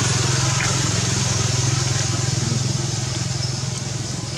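A low, steady motor hum with a fast pulse, slowly fading, over a faint hiss.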